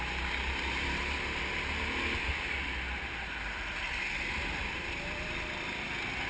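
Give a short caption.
Go-kart engine running under load as the kart laps the track, its pitch rising and falling with the throttle through the corners, with a steady rushing noise over it.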